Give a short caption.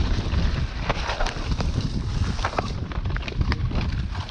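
Wind buffeting the microphone over the rumble of a mountain bike's tyres on a rough grassy track.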